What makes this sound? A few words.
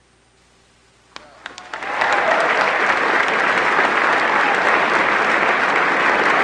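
applause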